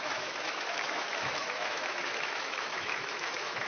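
Audience applauding a punchline: steady clapping from a full house.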